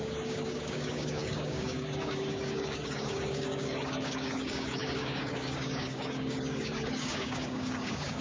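Motorcycle engine running steadily at cruising speed, its pitch drifting slightly, with wind noise on the microphone.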